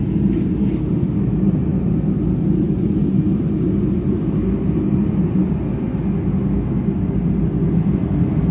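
An engine running steadily at idle: an even, low rumble.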